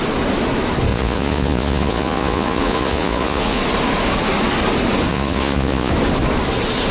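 Heavy rain in strong gusting wind, the wind buffeting the microphone with low rumbling gusts.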